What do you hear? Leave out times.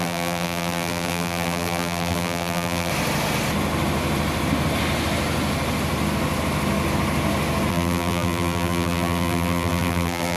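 Band sawmill running with a steady, deep mechanical hum while the blade cuts a slab from a suar wood log.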